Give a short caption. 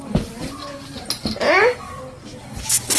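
A toddler vocalising without words.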